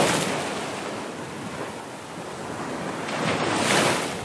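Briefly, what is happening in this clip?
Ocean surf.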